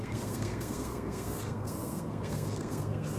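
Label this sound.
hiss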